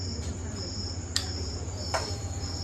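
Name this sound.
cricket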